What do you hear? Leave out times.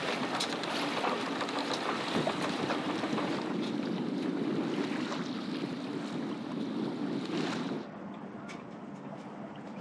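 Strong wind buffeting the microphone on a sailboat under way in a headwind, with water splashing and sloshing against the hull.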